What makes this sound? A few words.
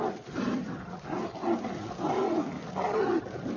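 tiger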